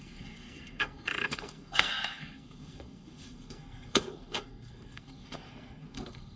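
A Raleigh Sprint road bike braking to a stop with short squeaks and creaks, then a scattering of clicks and knocks as the rider steps off and handles the bike. The sharpest knock comes about three and a half seconds in.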